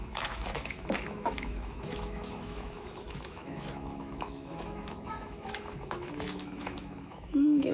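Small paper cards being handled, shuffled through and set down on a cloth-covered table: scattered light taps and paper rustles, over faint held tones.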